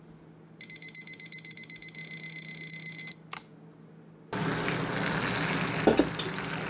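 Polder cooking thermometer's temperature alert beeping rapidly, high and shrill, quickening to a near-continuous trill: the probe has reached the 165°F target and the chicken is done. It cuts off abruptly when the alert button is pressed, with one short chirp after. Then, a little after the middle, a steady sizzling hiss from the roasted chicken in the cast iron Dutch oven begins.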